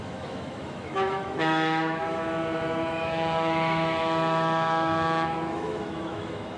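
Locomotive horn of an approaching train: a short toot about half a second in, then one long blast of several blended notes lasting about four seconds.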